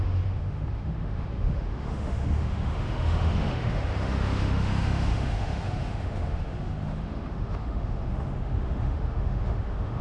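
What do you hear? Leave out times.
Street traffic: a vehicle passes.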